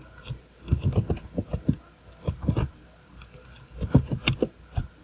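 Computer keyboard typing: two short runs of quick key clicks with a brief pause between them.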